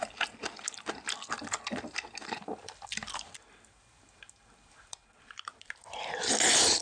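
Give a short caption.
Close-miked wet eating sounds from a mouthful of black bean sauce noodles: steady chewing with many small wet clicks.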